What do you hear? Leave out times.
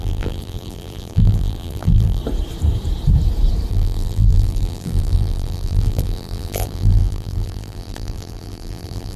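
A small piece of lithium metal reacting on water in a stainless steel pan: a faint, steady fizz as it gives off hydrogen gas, with a few small clicks, under irregular low thumps.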